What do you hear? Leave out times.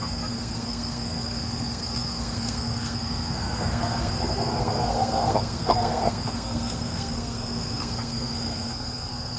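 Insects sing steadily throughout as two constant high tones.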